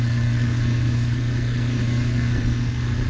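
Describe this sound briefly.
BMW S1000RR's inline-four engine running under way at moderate revs, with wind rush.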